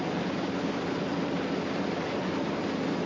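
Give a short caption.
Helicopter hovering close overhead during a winch-cable hoist: loud, steady rotor and engine noise.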